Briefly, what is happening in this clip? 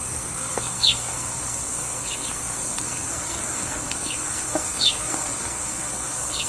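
Farmyard chickens outdoors over a steady high insect drone.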